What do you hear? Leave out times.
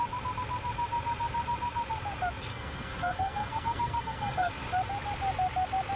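Glider cockpit: steady rush of airflow over the canopy, with the variometer's audio tone rising and falling in pitch in repeated arcs, sometimes chopped into quick beeps.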